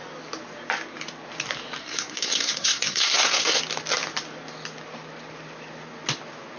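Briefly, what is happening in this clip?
Hands opening a foil trading-card pack and handling the cards: a few sharp clicks.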